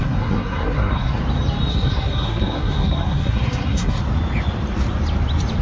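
Steady low outdoor rumble of background noise, with a few faint, light clicks.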